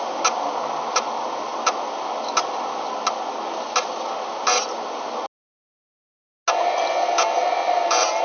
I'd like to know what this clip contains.
Sound effects > Objects / House appliances
A computer hard disk drive failing. It makes clicking, grinding, and whirring sounds. Recorded in 2010. I do not recall what microphone or recorder I used.
computer, whirring, mechanical, hard-drive, motor, hardware